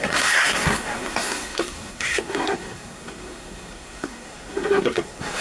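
Plastic wrapping of a fireworks pack crinkling as it is handled, in two loud rustling bursts, one about half a second in and one near the end, with scattered crackles between.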